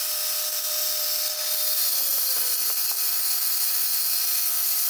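Spindle of a 2.2 kW CNC router running, with a small engraving cutter milling a relief into a copper-alloy plate: a steady high whine over a hiss of cutting. About two seconds in the whine dips in pitch.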